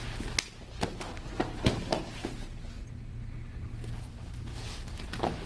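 Two people grappling on foam mats: bodies and hands thudding and scuffing on the mat, with several sharp knocks, over a steady low hum. The sound cuts in after a brief silence at the start.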